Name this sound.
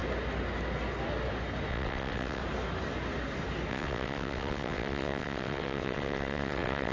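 model train horn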